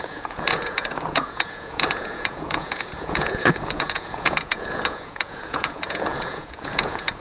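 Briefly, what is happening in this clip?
Mountain bike rolling along a dirt forest trail: knobby tyres running over soil and leaf litter, with frequent sharp clicks and knocks as the bike and camera rattle over bumps and roots.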